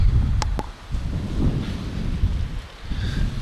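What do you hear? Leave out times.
Wind buffeting a Comica shotgun microphone fitted with a furry dead-cat windscreen: an uneven low rumble that rises and falls.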